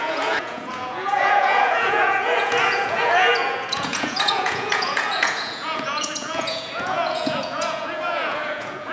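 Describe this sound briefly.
Live basketball game sound in a gym: voices of players and spectators calling out over one another, with a basketball bouncing on the hardwood court and sharp knocks from play.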